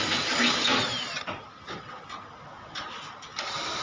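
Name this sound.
drill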